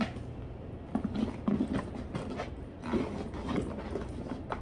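Handling noise from a makeup pouch and other small items being moved and set down: irregular soft knocks and rustles, several a second apart.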